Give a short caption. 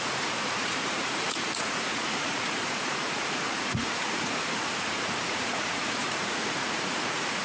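Steady hiss of rain in the forest, with scattered sharp knocks and scrapes of a knife working wood.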